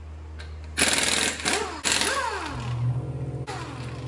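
Pneumatic impact wrench with a 21 mm socket hammering wheel lug nuts loose. Two short bursts come about a second and one and a half seconds in, each trailing off in a falling whine as the motor spins down. A steadier run follows from about two and a half seconds in.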